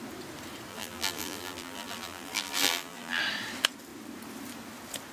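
Light metallic clinks and a short scrape as a metal camp pot and utensil are handled over campfire coals: several separate ticks, the sharpest about three and a half seconds in, over a steady low background rush.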